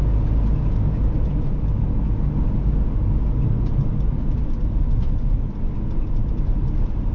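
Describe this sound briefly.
Steady low rumble of a car on the move, heard from inside the cabin: engine and tyre noise on an asphalt road.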